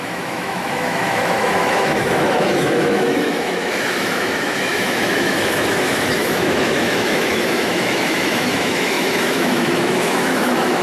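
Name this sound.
freight train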